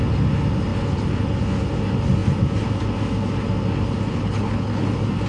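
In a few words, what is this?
engine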